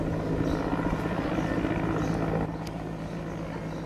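Large military helicopter flying overhead: a steady rotor and engine drone with a low hum, dropping a little in level about two and a half seconds in.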